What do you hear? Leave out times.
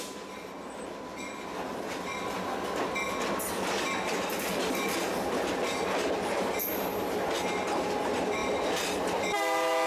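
EMD SD38-2 diesel locomotive's air horn blowing, heard from aboard the moving train.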